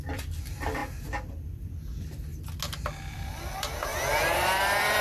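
A few faint handling clicks, then an electric heat gun is switched on about three and a half seconds in: its fan motor spins up with a rising whine and a growing rush of air.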